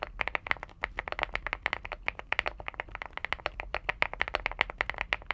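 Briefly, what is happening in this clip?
Steady, fast typing on a Leobog Hi75 aluminium 75% mechanical keyboard with MMD Vivian linear switches: a dense, unbroken stream of short key clicks.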